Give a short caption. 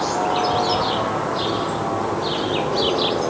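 Small birds chirping and singing, many short quick notes one after another, over a steady outdoor background hiss.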